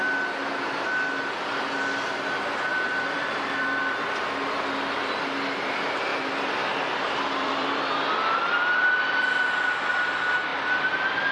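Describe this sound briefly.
Jet airliner engines running with a steady roar.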